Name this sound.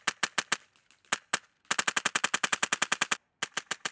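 airsoft rifle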